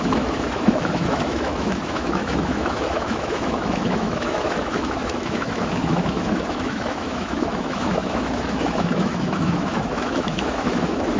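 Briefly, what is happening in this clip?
Floodwater sloshing and rushing, an even wash of water noise with no single loud event.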